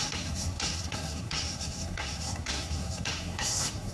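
Chalk writing on a blackboard: a faint, irregular string of short taps and scratches, about three a second, as words are chalked up.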